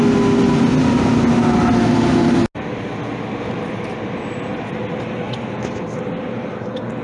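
A light rail train running, with a motor whine of several tones falling slightly in pitch. About two and a half seconds in it cuts off abruptly, giving way to a quieter steady hum with a few faint clicks.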